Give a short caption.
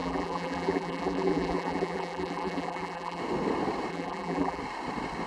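Distant freight train, a steady low rumble as it approaches from far off.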